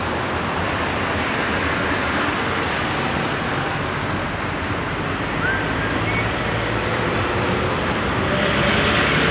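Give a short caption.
Vintage steam locomotive working hard as it approaches and passes.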